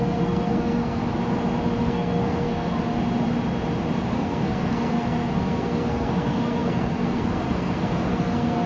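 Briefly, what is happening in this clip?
EF64 electric locomotive humming steadily as it starts a container freight train away from a standstill.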